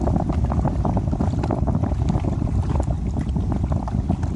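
Wind buffeting the microphone: a steady low rumble with irregular crackle.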